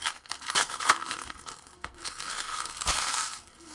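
Foil wrapper of a 2018 Topps Chrome Baseball card pack crinkling as it is handled and torn, in irregular rustles with a longer, louder stretch of crinkling after about two seconds.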